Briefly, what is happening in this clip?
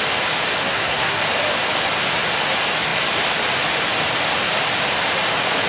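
A row of ground fountain fireworks (set-piece gerbs) spraying sparks, a steady, even hiss.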